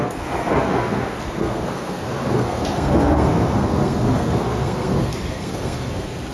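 A thunderclap breaks suddenly at the start and rolls on as a deep rumble that swells again about two and a half seconds in and slowly dies away, over the steady hiss of heavy rain.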